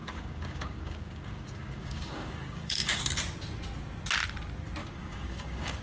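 Plastic side cover of an HP LaserJet M135a printer being pried off with a screwdriver: a quick run of sharp plastic clicks about halfway through as the latches let go, then one sharper click about a second later.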